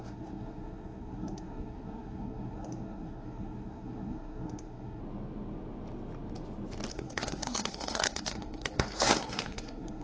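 Upper Deck hockey card pack wrapper crinkling and tearing as it is ripped open. It starts about six and a half seconds in as a dense run of crackles, after faint room tone with a few soft ticks.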